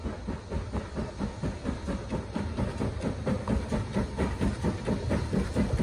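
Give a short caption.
BR Standard Class 4MT 2-6-4 tank steam locomotive approaching under power, its exhaust beating in a steady rhythm that grows steadily louder as it nears.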